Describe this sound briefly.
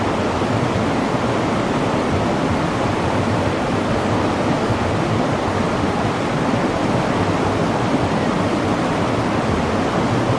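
Floodwater rushing down a street in a downpour: a loud, steady rush of water.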